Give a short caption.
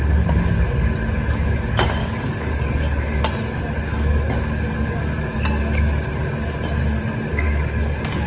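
A badminton rally.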